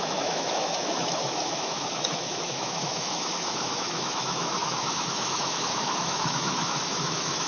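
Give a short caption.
5-inch gauge live-steam model of a C2 Atlantic locomotive running along the track with a steady hiss of steam.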